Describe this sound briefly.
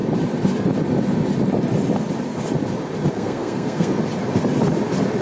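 Express train running along the track, heard from the open doorway of a moving coach: a steady loud rumble of wheels on rails with occasional short clicks.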